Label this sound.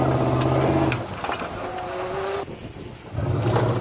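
truck engine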